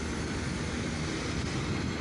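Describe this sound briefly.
Double-stack container train's well cars rolling past, a steady rumble of steel wheels on rail with clattering couplings and a few sharper knocks.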